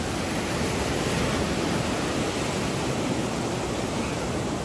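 Surf washing and breaking in shallow water: a steady, even rush of waves.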